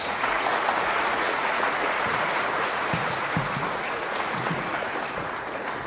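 Dense, steady applause with no single claps standing out, easing off a little toward the end.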